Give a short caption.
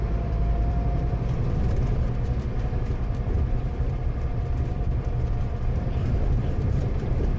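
Scania Citywide Interurban bus on the move, heard from inside the passenger cabin: a steady engine and drivetrain drone with a wavering whine.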